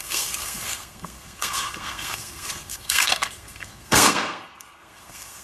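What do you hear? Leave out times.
Clicks and knocks of a KCI 100-round drum magazine being handled and seated in an AR-15's magazine well.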